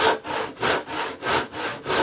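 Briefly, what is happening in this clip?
Handsaw ripping a butternut board along the grain.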